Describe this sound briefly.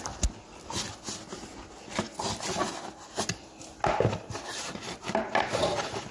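Irregular clicks and knocks of hard plastic and metal parts being handled and wiggled on a motorcycle's airbox and frame.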